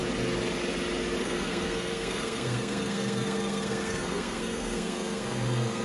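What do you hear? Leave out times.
iRobot Roomba J7+ robot vacuum running.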